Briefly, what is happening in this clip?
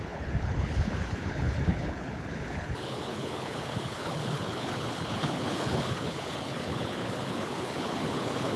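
Ocean surf washing and breaking over rocky shoreline ledges: a continuous churning rush of water. Its character shifts abruptly a few times.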